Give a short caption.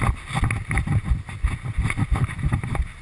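Mountain bike riding down a rough dirt trail: irregular, frequent rattling and knocking of the bike and GoPro over the bumps, over a low rumble of wind on the microphone.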